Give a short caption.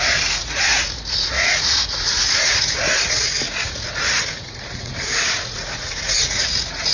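Small RC servos whirring in short, irregular bursts, mixed with hand rubbing and handling of a foam glider airframe. The glider is tilted and rocked by hand while a gyro-stabilizing receiver drives its control surfaces to correct. There are many quick, scratchy strokes with no steady rhythm.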